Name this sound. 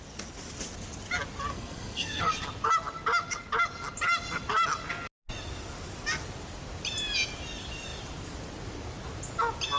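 goose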